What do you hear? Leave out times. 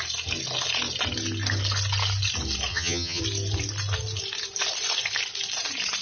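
Whole fish frying in hot oil in a pan: a steady sizzle with dense crackling and spitting.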